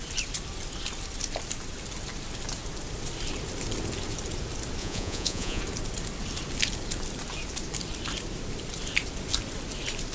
Vebron, France - Endless rain
Rain doesn't stop. I wait in a refuge, as it's lenghty, it's cold and I am soaked.